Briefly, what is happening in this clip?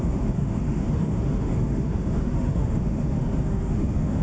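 BMW M3 E92's V8 engine heard from inside the cabin at speed on track, mixed with heavy road and wind noise.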